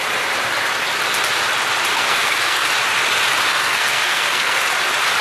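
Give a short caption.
HO-scale model container train running along its track.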